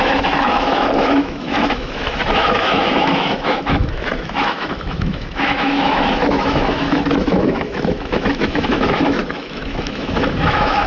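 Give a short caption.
Mountain bike rolling slowly down a dirt trail: tyres grinding over dirt and leaf litter, with frequent knocks and rattles from the bike. A steady whine comes and goes several times.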